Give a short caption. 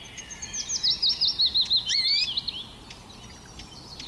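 Songbirds calling.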